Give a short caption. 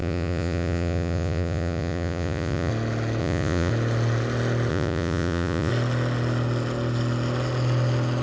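Farm tractor engine running hard under heavy load, pulling a weight-transfer sled, at a steady, nearly constant pitch.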